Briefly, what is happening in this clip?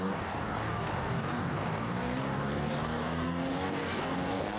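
Vintage Volkswagen bus's air-cooled flat-four engine pulling up through the gears.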